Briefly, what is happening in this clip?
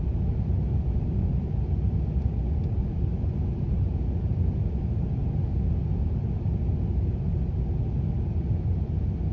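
Steady low rumble of road and engine noise heard inside a moving vehicle's cabin while driving along a highway.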